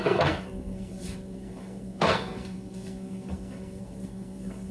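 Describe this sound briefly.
Kitchenware being handled.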